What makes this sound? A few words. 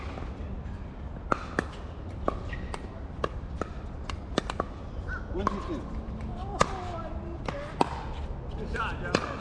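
pickleball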